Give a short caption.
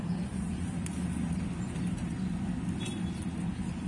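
Steady low background hum, like a motor or distant traffic.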